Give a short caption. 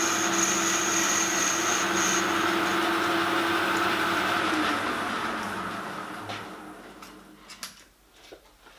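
Metal lathe running steadily while a tool cuts an o-ring groove in the dome cover, with a high whine from the cut.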